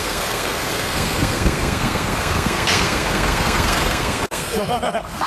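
Steady rushing noise from a camera carried on a moving BMX: wind over the microphone while riding. About four and a half seconds in it cuts off abruptly, and people's voices follow.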